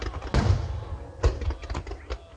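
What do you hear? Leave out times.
Firework shells bursting.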